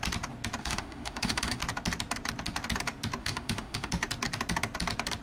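Fast computer-keyboard typing: a rapid, uneven run of key clicks, about eight a second, that stops abruptly just before the end.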